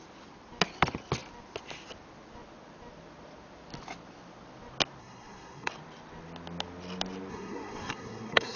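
Scattered sharp clicks and knocks of hands handling an antique Willcox & Gibbs sewing machine, the loudest cluster near the end. From about two-thirds through, a low steady droning hum joins in underneath.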